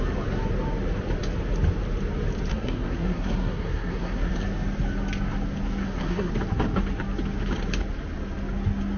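Steady air-conditioning and ventilation hum inside the cabin of a parked Boeing 767-300ER airliner during boarding, with a low drone that strengthens about halfway through. Scattered light clicks and knocks are heard over it.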